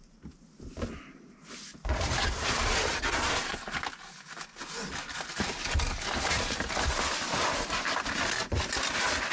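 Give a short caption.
Small metal clips clicking and clinking as gear is hung from the car's ceiling grab handle, with short handling sounds. After a quiet pause, a longer, louder stretch of rustling and rummaging with a few dull thumps, as gear is moved about on the bed platform.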